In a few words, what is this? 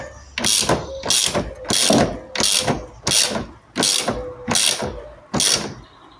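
ratchet wrench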